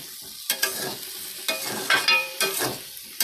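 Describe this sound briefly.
Soya chunks and potatoes sizzling in oil in a metal pan, a steady hiss.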